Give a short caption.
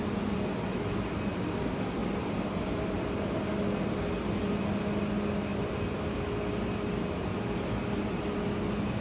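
Steady hum and fan noise from a double-deck TGV inOui (TGV Duplex) standing at the platform, its ventilation and onboard equipment running, with a low two-toned hum that holds even throughout.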